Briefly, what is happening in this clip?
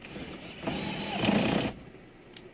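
Cordless drill-driver driving screws into a plastic door trim panel in short runs.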